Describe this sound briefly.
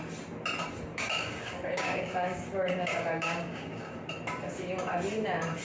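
A metal utensil scraping and clinking against a stainless steel saucepan as thick cheese sauce is scraped out into a bowl, in irregular repeated knocks and scrapes.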